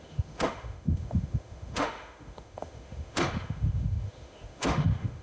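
Four sharp blows of a tool striking wood, about a second and a half apart, each with a short ringing tail, with handling and rustling between them: wood being split apart.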